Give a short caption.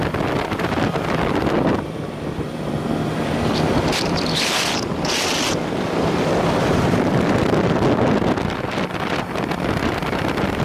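Steady wind roar on the microphone of a BMW R1100RT motorcycle under way, with the bike's 1100 cc boxer-twin engine running faintly underneath.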